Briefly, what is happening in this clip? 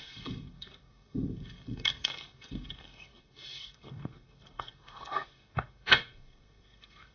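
Hands handling a disassembled Black & Decker 12V NiCd battery pack: plastic case parts clicking, knocking and scraping.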